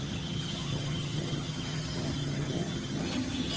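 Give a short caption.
A large group of motorcycles idling together.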